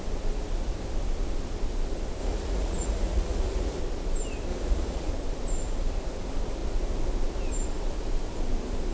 Soundscapes > Urban
VEHCnst Distant construction machine in the forest with winter birds Lösen, Sweden
Recorded 15:14 12/01/26 Out in the forest what I think is an excavator or other construction vehicle is heard moving heavy things around, probably a couple hundred meters away. It’s quite quiet otherwise, though birds such as goldcrests and later a great tit and nuthatch call. Zoom H5 recorder, track length cut otherwise unedited.
Stereo, Birds, Daytime, Construction, Quiet, Karlskrona, Distant, Forest, Pine, Machine, Nuthatch, Vehicle, Goldcrest